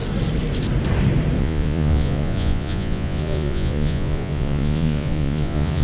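Quick runs of plastic clicking from a MoYu AoShi WR M 6x6 speedcube being turned during a solve, over a steady low hum of hall noise with a murmur of distant voices.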